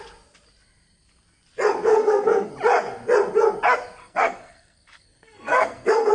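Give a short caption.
A dog barking.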